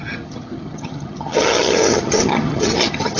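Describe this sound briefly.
A person eating instant ramyeon, loudly slurping the noodles in several short bursts.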